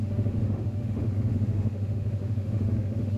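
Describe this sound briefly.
Tour boat's engine running at a steady pace, a constant low drone with a deep hum that never lets up.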